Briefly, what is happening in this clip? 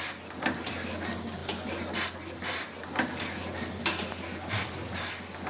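Automatic waterproof-seal inserting, wire twisting, tinning and crimping machine running. A steady low hum comes from its vibratory bowl feeder, under a fast, irregular clatter of sharp mechanical clicks and clacks.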